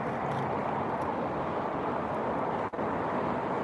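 Steady outdoor background noise with no distinct events, cutting out for an instant about three seconds in.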